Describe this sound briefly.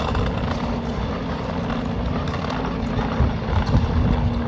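A motor vehicle engine running.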